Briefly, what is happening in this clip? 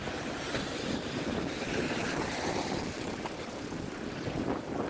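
Road traffic: cars passing along the road, their tyre and engine noise swelling and fading several times over a steady background hum.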